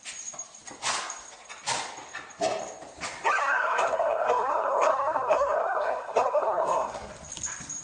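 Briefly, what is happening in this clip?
English springer spaniel cadaver dog whimpering and barking, among scattered clicks and knocks.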